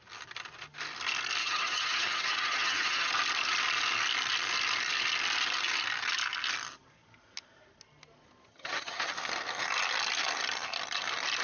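Balls rattling and clattering through a 3D-printed plastic marble maze as its top knob is turned by hand, driving the Archimedes screw that lifts them. The clatter stops for about two seconds midway, leaving a few lone clicks, then starts again.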